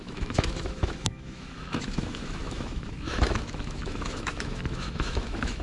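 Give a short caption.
Mountain bike riding fast down a dirt trail, heard from a camera mounted on the rider or bike: tyre and trail noise with the bike rattling, broken by irregular sharp knocks from hits over roots and bumps.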